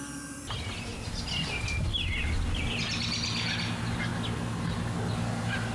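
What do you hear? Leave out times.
Small quadcopter camera drone's propellers buzzing as it spins up and takes off, the pitch rising and falling again and again as the throttle changes.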